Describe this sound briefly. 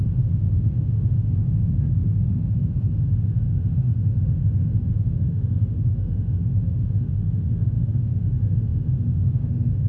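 Boeing 737 cabin noise during the climb after takeoff: a steady, loud low rumble of the engines and rushing air, with faint steady whining tones above it.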